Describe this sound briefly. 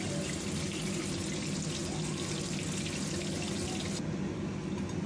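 Whole pomfret deep-frying in a pan of oil, sizzling and crackling.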